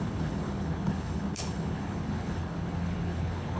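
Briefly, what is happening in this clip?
Bonsai scissors snipping at a small tree.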